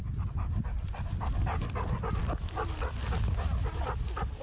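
German wirehaired pointer (drahthaar) panting hard and rhythmically while running close by through grass, over a steady low rumble.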